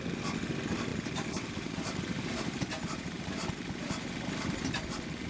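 Blackstone 7 hp paraffin oil engine running steadily: a low rumble with sharp clicks about twice a second.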